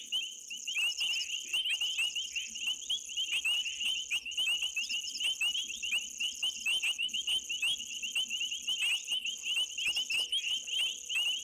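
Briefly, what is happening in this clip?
Night chorus of frogs and insects: dense, rapid high-pitched chirping over a steady high-pitched drone, unbroken throughout.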